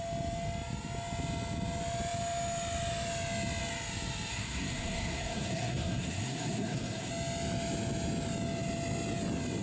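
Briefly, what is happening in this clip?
Blade 300 CFX electric RC helicopter in flight: a steady high whine from its brushless motor and spinning rotors, held at one pitch, with rotor noise that swells and fades and shifts in tone as the helicopter moves around the sky.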